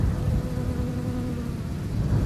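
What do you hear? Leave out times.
Low steady rumble of wind and a pickup truck's engine.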